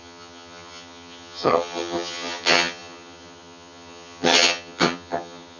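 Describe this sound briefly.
Small steel gearbox parts of a Puch Z50 moped engine clinking together as they are handled during greasing and assembly: about five sharp metallic clinks, each with a short ring.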